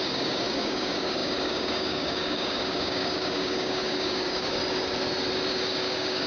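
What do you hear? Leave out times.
Honda VTR1000F Superhawk's 996 cc 90-degree V-twin engine idling steadily.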